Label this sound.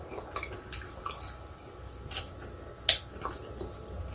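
chewing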